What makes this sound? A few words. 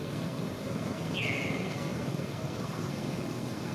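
bird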